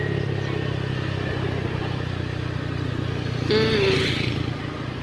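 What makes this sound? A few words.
engine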